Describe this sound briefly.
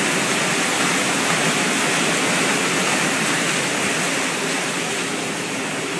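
Steady rushing and splashing of river water churned at the American Queen's stern paddle wheel.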